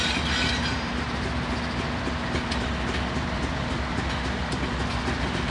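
BNSF diesel freight locomotives rolling slowly past: a steady low engine rumble with a constant hum, and scattered faint clicks from the wheels on the rails.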